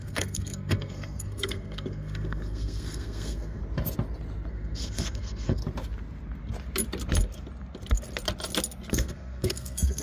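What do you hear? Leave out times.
A bunch of keys jangling in the lock of a motorhome's gas-locker hatch, with repeated latch clicks and knocks as the hatch is unlocked, opened and later shut and locked again.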